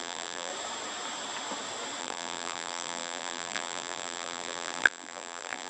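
Outdoor ambience: a steady high insect drone over a soft hiss, with a single sharp click about five seconds in.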